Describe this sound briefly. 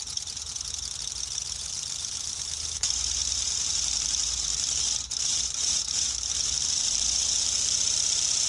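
LEGO pneumatic engine running on compressed air: a steady hiss of air with a rattling mechanical whir that grows gradually louder as it picks up speed.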